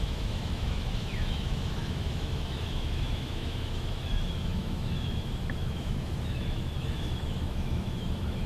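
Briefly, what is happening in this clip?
Outdoor ambience: a steady low rumble with faint, scattered bird chirps above it.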